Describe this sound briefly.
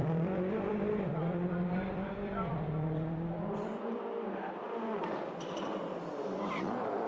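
A Ford Focus RS WRC rally car's turbocharged four-cylinder engine revving hard, its pitch climbing and dropping again and again through gear changes and lifts, with tyres squealing as the car slides through tight turns.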